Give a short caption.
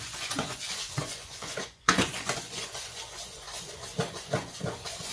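A utensil stirring dry flour mix in a plastic mixing bowl, with irregular scraping and light knocks against the bowl's sides.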